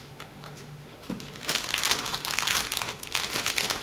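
Crinkly plastic lollipop wrapper being handled and crumpled, a dense run of crackling starting a little under two seconds in.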